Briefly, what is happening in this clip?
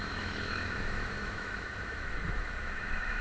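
Roadside traffic ambience.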